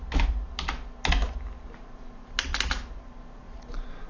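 Keystrokes on a computer keyboard as a folder name is typed: a handful of separate key presses, with a quick run of three or four a little past the middle, over a steady low hum.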